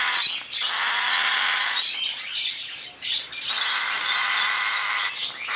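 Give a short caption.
African grey parrot squawking over and over.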